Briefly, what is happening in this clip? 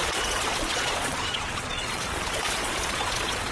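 Shallow water lapping and trickling against shore rocks, a steady wash that swells now and then, with small splashes.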